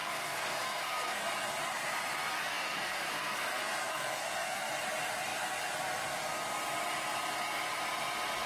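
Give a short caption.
Handheld hair dryer switched on and running steadily: a constant rush of air with a faint steady whine on top, drying a layer of chalk paste on a metal sign.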